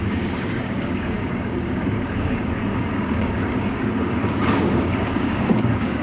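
A vehicle engine idling: a steady low rumble.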